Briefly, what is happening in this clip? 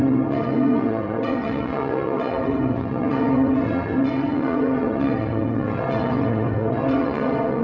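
Church bells ringing in a continuous peal.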